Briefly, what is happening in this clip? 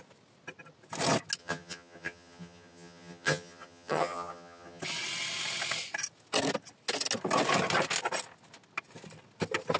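Metal parts of a three-phase electricity meter being handled and taken apart: scattered clicks and knocks.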